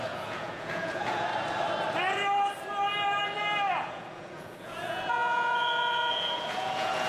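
Arena horn or buzzer sounding over crowd noise: the signal ending the wrestling period. There is one held tone of nearly two seconds about one and a half seconds in, then a shorter, flat, steady buzz about five seconds in.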